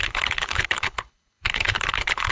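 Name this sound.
keyboard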